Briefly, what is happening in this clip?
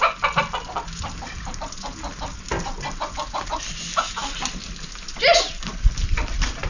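Domestic chickens clucking.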